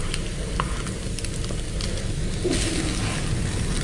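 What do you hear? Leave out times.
Wooden spatula stirring and folding thick, sticky ube biko (glutinous rice cooked in coconut cream) in a pot over heat, with a steady soft sizzle from the cooking rice.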